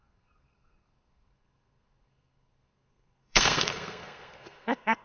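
A single shot from an AirForce precharged pneumatic air rifle about three and a half seconds in: one sharp crack with a tail that dies away over about a second.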